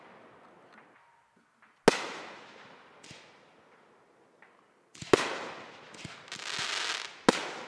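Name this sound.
fireworks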